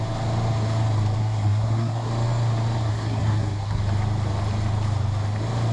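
Polaris RZR 900 side-by-side's twin-cylinder engine running at a steady pitch while the machine drives along a muddy trail, heard from inside the cab.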